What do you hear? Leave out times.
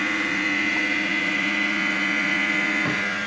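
Cheap robot vacuum cleaner's small motor running with a steady whining hum.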